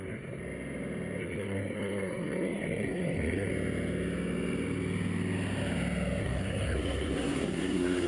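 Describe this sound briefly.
Douglas DC-3's twin radial piston engines droning as the aircraft flies low overhead.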